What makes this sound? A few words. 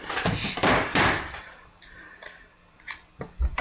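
packaging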